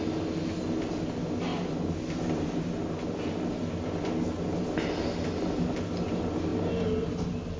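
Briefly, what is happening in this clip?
Schindler traction elevator.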